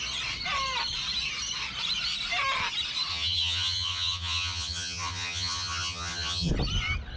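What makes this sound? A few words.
parrot flock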